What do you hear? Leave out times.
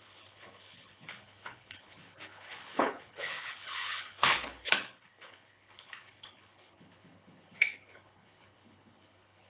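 Several sharp clacks from a hand-pushed plunger-type French fry cutter as raw potato is pressed through its blade grid into sticks.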